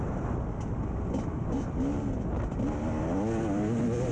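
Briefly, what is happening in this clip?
Motocross bike engine, heard on board, revving up and dropping back again and again as the rider accelerates and shifts gear along the track, with rushing wind on the microphone. The bike is running well.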